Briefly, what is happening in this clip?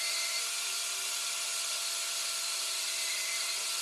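Portable band saw running and cutting through the cast pot-metal base of a cheap vise: a steady whine with the hiss of the blade in the metal.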